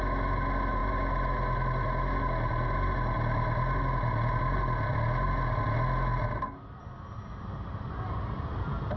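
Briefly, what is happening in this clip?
Sport motorcycle engine running steadily at low speed.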